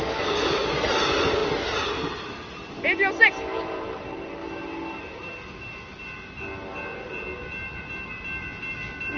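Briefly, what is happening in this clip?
Passenger train sounding its horn in several blasts as it approaches and passes a grade crossing.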